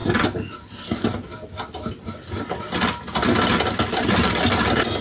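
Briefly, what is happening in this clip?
Screwdriver turning screws out of the rusty top pan of a Salter Model 25 parcel scale: a rapid, uneven rasping and ticking of metal on metal.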